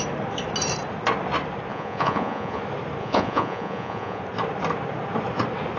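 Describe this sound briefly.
Irregular light metallic clicks and knocks.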